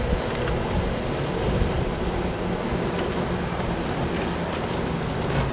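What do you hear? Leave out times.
Electric-skateboard brushless motor (MBoards 6374 180KV) driving a wheelchair power-assist wheel.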